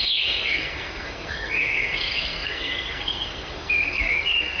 Soundscapes > Nature
Subject : Field recording in the middle of the woods while I was emptying a SD card of my H2N recorder. Date YMD : 2025 04 18 16H52 Location : Gergueil France. Hardware : Macbook Air M2 Weather : Half half cloudy and clear sky. Processing : Trimmed and Normalized in Audacity. Probably some fade in/out.